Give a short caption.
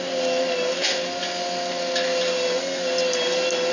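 Steady whining drone of a grab-crane gravel ship's deck machinery as the crane slews and hoists its clamshell grab, sped up.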